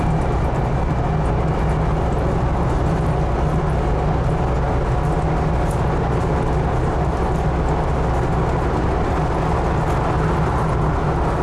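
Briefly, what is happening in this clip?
Scania N280UD double-decker bus under way, heard from the rear of the upper deck: a steady low engine drone mixed with road and body noise.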